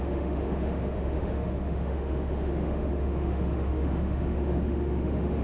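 Heavy truck cruising on a highway, heard inside the cab: a steady low engine drone with an even hum and road and wind noise.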